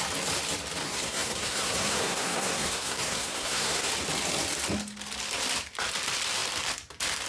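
Plastic packaging crinkling and rustling loudly as a bagged, ready-to-roast chicken is handled, with a few short breaks near the end.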